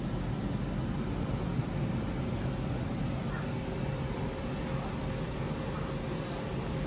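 Steady low hum and air noise inside a Singapore Downtown Line MRT train standing at a station with its doors open, with a faint constant tone in the hum.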